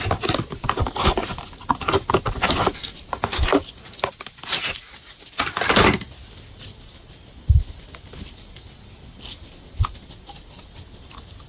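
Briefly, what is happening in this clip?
Glossy slime being handled, stretched and squeezed by hand, giving bursts of sticky crackling and tearing sounds.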